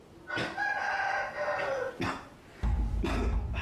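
A man coughs sharply a few times while a rooster crows once, a drawn-out call. A low steady hum comes in about two and a half seconds in.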